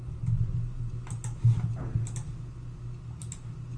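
Computer mouse clicking a few times, short sharp clicks, some in quick pairs, as points of a selection polygon are placed. A low steady hum runs underneath.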